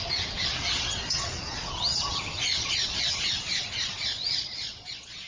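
A flock of small birds chirping and squawking rapidly, many calls overlapping, fading out near the end.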